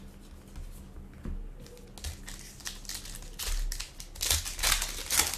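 Foil wrapper of a Panini Contenders basketball card pack crinkling and tearing as it is handled and ripped open, a dense run of crackles that grows loudest in the second half.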